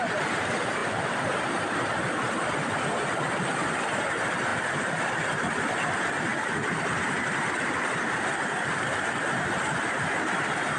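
Shallow waterfall rushing steadily down a broad slope of bare rock: a loud, even rush of water close to the microphone.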